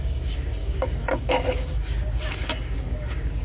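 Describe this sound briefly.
Plastic wrapper of a chocolate wafer bar crinkling as it is handled and snipped open with scissors, in scattered short crackles and clicks.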